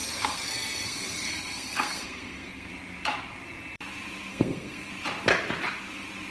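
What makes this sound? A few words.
hammer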